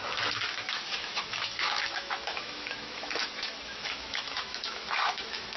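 Irregular crinkling and clicking of a snack packet being handled and opened, a run of sharp crackles with brief pauses.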